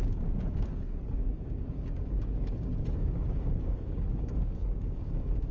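Car cabin noise while driving on an unsealed red dirt road: a steady low rumble of tyres and engine, with scattered light ticks.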